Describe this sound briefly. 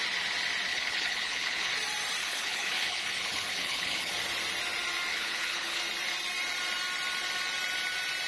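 Band sawmill running steadily, its blade cutting lengthwise through a teak log with a constant high whine over the hiss of the cut.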